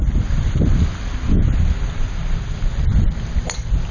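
Wind buffeting the microphone, and near the end a single sharp crack of a driver striking a golf ball off the tee.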